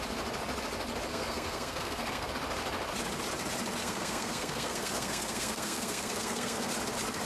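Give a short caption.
Narrow-gauge steam locomotive working a train, its exhaust beating in a rapid, steady chuff, heard close from the side of the cab.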